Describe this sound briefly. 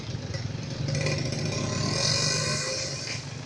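Roadside traffic and background voices of onlookers.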